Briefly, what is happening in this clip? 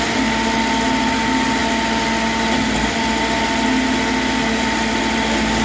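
Trailer-mounted diesel concrete pump running steadily under load while pumping concrete through its hose.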